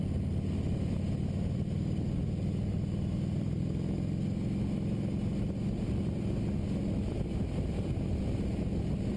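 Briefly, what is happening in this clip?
Motorcycle engine running steadily under way, with wind and road noise.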